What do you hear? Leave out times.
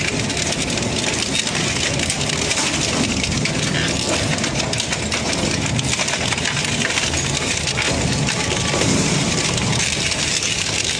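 Industrial twin-shaft shredder tearing up a steel bicycle: dense, continuous crunching and cracking of metal.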